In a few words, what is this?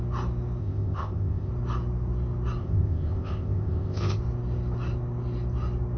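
breathing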